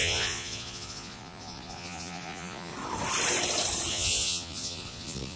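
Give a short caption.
Road traffic.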